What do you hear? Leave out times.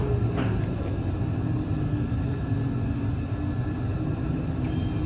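Končar NT 2200 low-floor tram running, heard from the driver's cab: a steady rumble of wheels on rails under the whine of the electric traction drive.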